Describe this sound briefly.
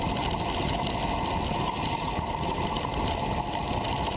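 Wind buffeting a bicycle-mounted action camera's microphone while riding along an asphalt road: a loud, steady, gusting rumble with road noise under it.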